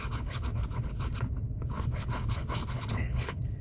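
A coin scraping the latex coating off a scratch-off lottery ticket in rapid back-and-forth strokes, with a brief pause about one and a half seconds in.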